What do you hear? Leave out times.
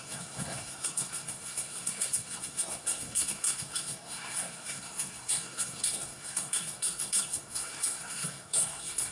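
Wire whisk beating milk into a flour roux for béchamel sauce in a stainless steel pot: fast metallic clicking and scraping of the wires against the pot, stirred nonstop to keep the sauce from going lumpy.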